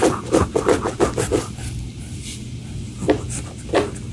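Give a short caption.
Shih Tzu puppy's claws scratching and digging at a shaggy carpet, in quick runs of strokes broken by a couple of short pauses.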